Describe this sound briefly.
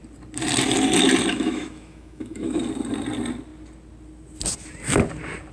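Small die-cast metal toy vans handled on a hard desktop.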